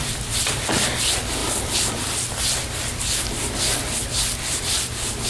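Deep-tissue massage strokes rubbing and swishing over the body in an even rhythm, about three strokes a second, with one sharp click about half a second in.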